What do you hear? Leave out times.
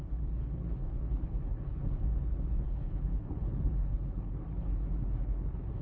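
Steady low rumble of a car being driven, road and engine noise heard inside the car's cabin.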